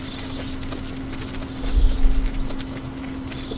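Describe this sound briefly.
Small hand-handling noises as two-part epoxy is squeezed into a small plastic bag: faint crinkles and light clicks over a steady low hum.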